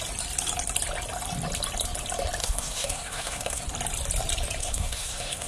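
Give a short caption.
Water pouring steadily from two tube spouts and splashing into a small fish tank, a continuous trickling.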